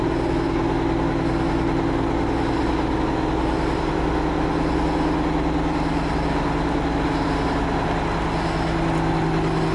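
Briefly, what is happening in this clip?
Detroit Diesel 8V92 two-stroke V8 of an M1070 HET 8x8 truck running while the truck moves at low speed.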